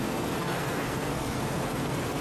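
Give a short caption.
Steady rushing background noise of a glassblowing studio.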